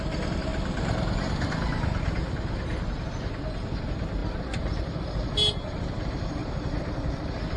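Steady low rumble of motor vehicles on the road, with one short, high vehicle horn beep about two-thirds of the way through.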